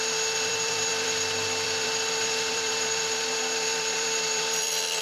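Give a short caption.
Small power tool's motor running at a steady whine while it grinds a small piece of petrified wood held against it by hand; the grinding hiss strengthens and eases a few times as the stone is pressed on and eased off.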